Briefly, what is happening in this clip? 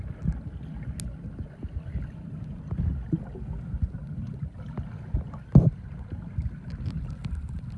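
Muffled underwater sound picked up by a camera held below the surface while snorkeling.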